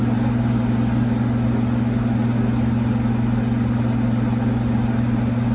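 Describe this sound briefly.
Steady low hum of background room tone, unchanging throughout.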